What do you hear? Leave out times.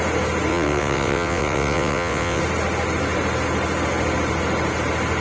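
Boat engine running steadily, a constant even hum.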